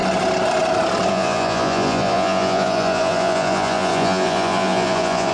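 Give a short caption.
Deutz-Fahr Agromaxx 50 hp tractor's diesel engine running steadily at an even pitch while pulling a tine cultivator through dry, hard soil.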